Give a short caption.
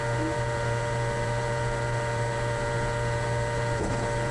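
Steady electrical hum made of several constant tones.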